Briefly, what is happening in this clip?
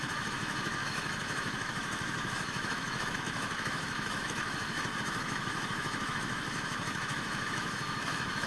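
Go-kart engine idling steadily while the kart stands still, with no revving.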